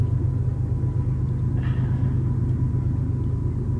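A steady low rumble with a brief rustle about two seconds in.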